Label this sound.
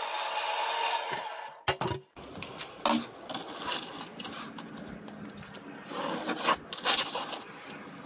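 band saw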